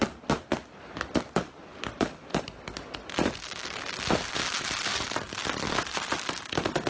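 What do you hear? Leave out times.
Fireworks display going off: a rapid, continuous run of bangs and pops.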